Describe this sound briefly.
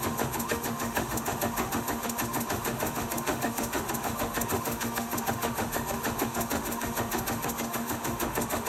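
Bernina 790 sewing and embroidery machine stitching out an embroidery design in the hoop, its needle running fast and steady.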